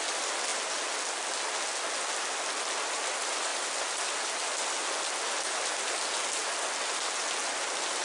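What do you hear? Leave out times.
Mild rain falling steadily on a roof and the ground, a dense even hiss of many small drops with no change in strength.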